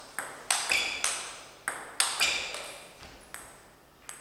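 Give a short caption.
Table tennis rally.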